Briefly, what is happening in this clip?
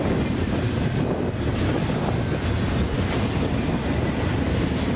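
Mixed freight train rolling past close by at speed: a steady rumble of steel wheels on the rails as double-stack container well cars and covered hopper cars go by.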